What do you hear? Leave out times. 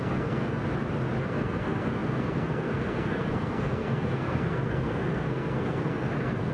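Boeing B-17 Flying Fortress's radial engines running steadily on the ground, a loud, even, deep drone with no change in pitch.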